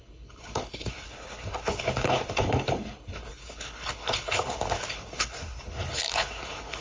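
Paperback picture book being handled and its pages turned: faint, irregular rustling and scraping of paper with a few small knocks, the sharpest about two seconds in.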